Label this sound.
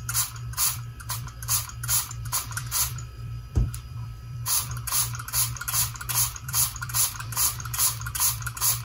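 spray bottle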